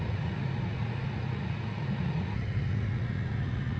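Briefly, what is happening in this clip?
CNC vertical machining center running with a steady low hum, its axes jogging the tilting rotary table under the spindle.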